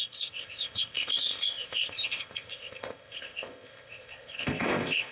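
Young Easter egger chicks peeping: rapid short, high chirps several a second, thinning out after the first couple of seconds. A brief loud burst of noise about five seconds in.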